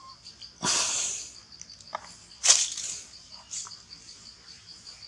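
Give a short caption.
Insects chirping in a steady, fast, high-pitched pulse.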